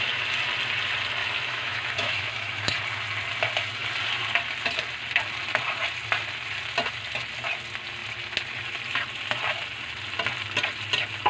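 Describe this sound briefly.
Sardines in tomato sauce sizzling in a steel wok, with a metal spatula scraping and tapping the pan as they are stirred.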